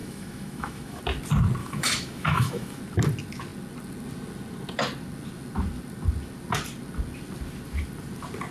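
Footsteps on a wooden stage floor with scattered knocks and clicks, loudest about one and a half to three seconds in, as performers walk on and settle onto metal-framed chairs, then softer, evenly spaced steps near the end.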